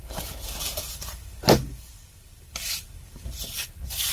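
Hockey trading cards being handled and set down on a table: faint rustles and light contacts, with one sharp tap a little under two seconds in.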